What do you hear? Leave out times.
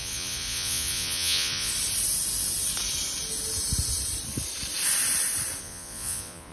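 Compressed air hissing out through the valve stem of a duct-taped plastic bottle air tank as its pressure is released. The hiss swells and eases a few times.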